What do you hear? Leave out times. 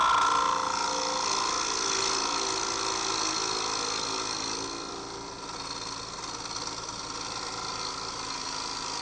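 Wood lathe running with a turning tool against the spinning wood.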